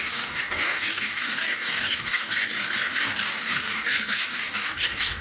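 Rock sugar sizzling and crackling in hot oil in a large iron wok, with a spatula stirring and scraping against the pan: the sugar is being fried into caramel (tangse) for a braise.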